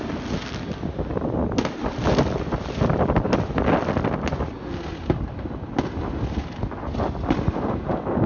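Aerial fireworks bursting overhead: a continuous run of loud, irregular bangs, roughly one or two a second, overlapping with the rumble and crackle of further shells.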